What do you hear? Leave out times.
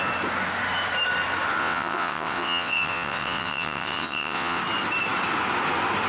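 Chickens clucking.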